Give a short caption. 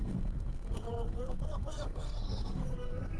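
Steady low road and engine rumble inside a moving car.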